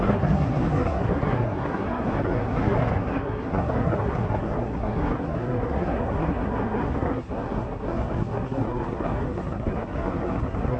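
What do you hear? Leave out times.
Steady rushing of wind on the microphone.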